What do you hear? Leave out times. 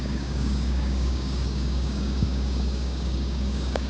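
Steady low outdoor rumble, with a few light clicks.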